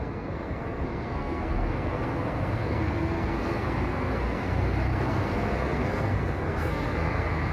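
Diesel engine of a double-decker intercity coach running as it pulls away from the platform, growing louder about one and a half seconds in.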